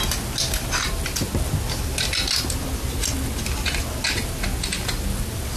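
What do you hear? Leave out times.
Irregular light clicks and small scrapes from hands handling a recessed halogen ceiling light fixture with its bulb seated in a ceramic GU10 socket.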